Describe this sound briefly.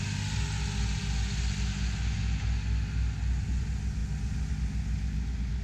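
Diesel engine of a John Deere 8000-series tractor pushing and packing corn silage on the pile, running steadily with its engine note shifting a few times as it works.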